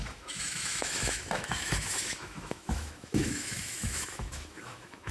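Yellies voice-activated toy spider's small motor and plastic legs clicking and rattling as it moves on the rug. Irregular knocks come from a puppy nosing and pawing at it, with one louder thump about three and a half seconds in.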